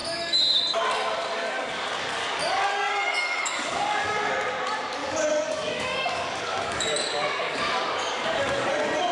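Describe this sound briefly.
Basketball being dribbled on a hardwood gym floor amid echoing voices of players and spectators in a large hall.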